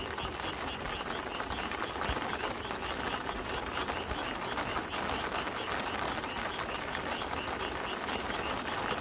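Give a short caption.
Steady rain in a forest with a continuous high-pitched insect trill over it, unchanging throughout.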